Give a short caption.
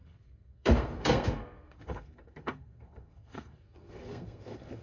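Galvanized metal trash-can feed bins being worked: lids knocking and clanking, and feed being scooped and poured into a plastic bucket, with irregular loud clanks among quieter rustling and scraping.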